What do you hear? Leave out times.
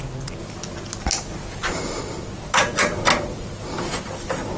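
Hands working on a graphics card and its rear bracket inside an open metal PC case: scattered small metallic clicks and clatters.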